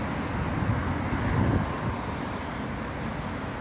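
Steady low rumble of road traffic on a town street, swelling slightly as a vehicle passes about one and a half seconds in.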